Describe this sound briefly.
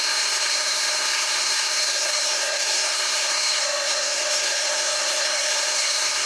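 VEVOR 6.5-gallon wet/dry shop vacuum with a 12-amp motor running steadily with a high whine, its hose and swivel brush head drawing up dry leaves and pine needles.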